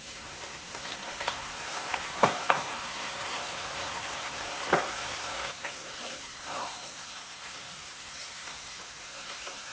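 Sausages and onions sizzling as they fry in a hot pan, with a few sharp knocks of a utensil against the pan as they are stirred, most between about one and a half and four and a half seconds in.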